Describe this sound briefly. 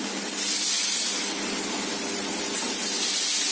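Pasta pouch packing machine running.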